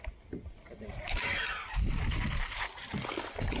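Small sunfish splashing at the water's surface as it is reeled in and lifted from the water, with line handling and low wind rumble on the microphone.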